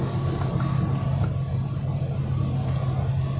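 Steady low hum of a vehicle's running engine, heard from inside the car's cabin, rising slightly at first and then holding even.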